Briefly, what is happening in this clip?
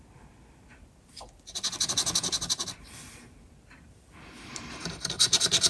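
A coin scratching the silver coating off a paper scratchcard in quick back-and-forth strokes, in three spells with short pauses between.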